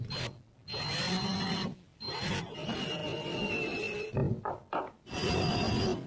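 Cordless drill boring into a pine board, a twist bit and then a flat spade bit cutting the wood with a rasping, scraping sound and a faint motor whine. It goes in several short runs with brief pauses between them.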